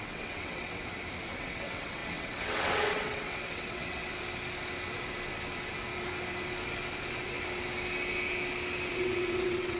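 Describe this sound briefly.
Textile fabric compactor machine running steadily: a constant mechanical drone with a high whine and a lower hum that comes and goes.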